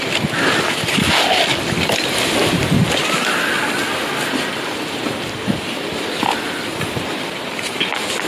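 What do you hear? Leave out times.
Hands pressing and working compost in a large plastic tub: soft rustling and crackling of the soil, with scattered sharp clicks and knocks.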